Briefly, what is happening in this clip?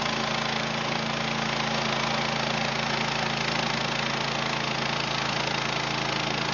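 Woodland Mills HM130 bandsaw mill's gas engine running steadily under load as the band blade cuts lengthwise through a driftwood log.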